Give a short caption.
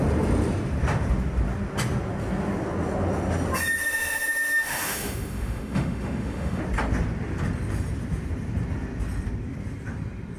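A train running past: a steady heavy rumble.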